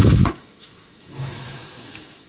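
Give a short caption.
Hands pulling a phone's plastic wall charger out of its cardboard box insert.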